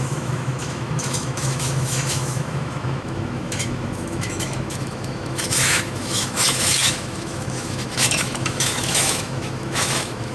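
Perforated metal pizza peel scraping across stone as a calzone is slid onto it and then worked on the oven floor, in a run of short rasping strokes, the loudest a little past the middle. A low steady hum runs underneath.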